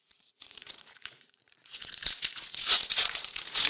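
Foil wrapper of a trading-card pack being torn open and crinkled: a faint crackle first, then a louder stretch of tearing and crinkling from about two seconds in.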